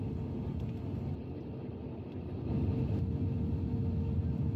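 Cabin noise inside an Airbus A319 on approach: a steady rumble of engines and airflow with a faint whine, growing louder about three seconds in and staying louder.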